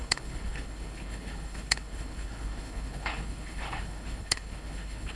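Three sharp clicks, one to two and a half seconds apart, from working at a computer, over a steady low hum. Two fainter, softer sounds fall between the second and third clicks.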